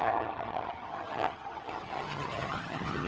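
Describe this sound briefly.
Military jet passing overhead: loud jet engine noise, its tone sweeping as the aircraft goes by.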